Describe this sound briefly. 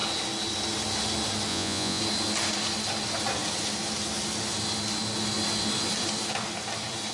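Spindle hydraulic rotary veneer peeling lathe running, its knife peeling a pine log into thick (8 mm) core veneer. The noise is loud and continuous, with a steady hum and a thin high whine.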